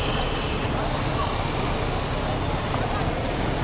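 Busy street traffic: small engines of motorcycles and an auto-rickshaw running in a steady low rumble, with people talking around them.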